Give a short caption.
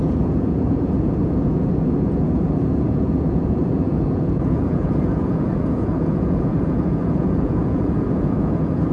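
Steady cabin noise of an Airbus A320-200 in cruise flight: engine and airflow noise heard as an even low rumble.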